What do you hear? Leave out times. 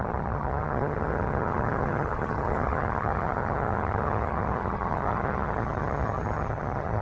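Steady highway road noise heard from a moving car, tyre and wind noise mixed with the drone of a Kenworth W900 tractor-trailer's diesel engine running alongside. A few faint steady engine tones come and go.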